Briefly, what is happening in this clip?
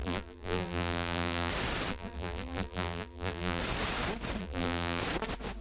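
A man's voice lecturing, largely buried under a loud, steady hiss of recording noise that drops out briefly in his pauses.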